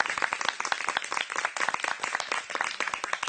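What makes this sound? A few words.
applause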